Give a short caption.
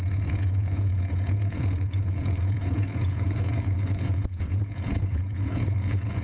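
Steady, loud low rumble of wind and road vibration on a seat-post-mounted GoPro Hero 2 as the bicycle rides through city traffic.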